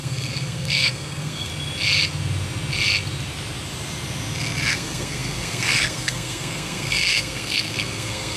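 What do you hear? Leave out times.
Single-blade electric hair clipper running with a steady low hum while it cuts hair over a comb.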